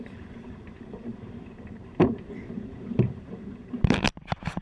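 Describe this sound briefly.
Muffled rubbing and handling noise from an action camera with its lens pressed against a textured surface, over a low steady rumble.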